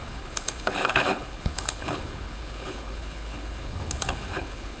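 Computer mouse clicking a few times, some clicks in quick press-and-release pairs, faint over a low steady room hum.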